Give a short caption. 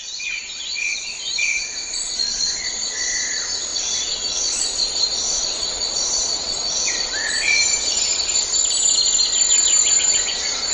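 Outdoor waterside ambience: a steady high insect trill runs throughout, with birds giving scattered short chirps and whistles.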